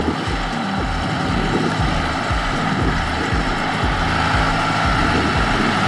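Diesel farm tractor engine running hard under load while pulling a trailer of rice sacks through deep mud, with a steady, uneven low chugging.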